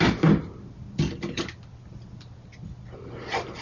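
Light handling noises of cardstock on a craft table: two sharp clicks in the first half second, a few softer ticks a little after a second, then mostly quiet.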